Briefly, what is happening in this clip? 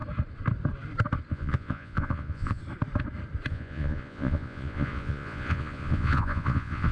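Heavy ocean surf breaking and washing up the beach, with a low rumble of wind on the microphone and frequent sharp clicks and knocks close to it.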